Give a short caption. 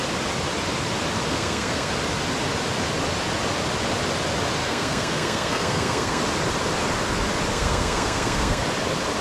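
Shallow rocky creek water rushing steadily over stones.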